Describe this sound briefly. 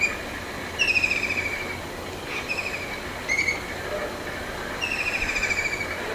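A bird calling over and over.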